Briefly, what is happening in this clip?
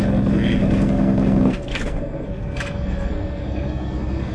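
Semi-truck's diesel engine running.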